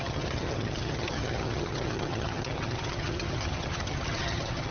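Rain tapping on the plastic sheeting of a small shelter, many small sharp ticks over a steady low wind rumble.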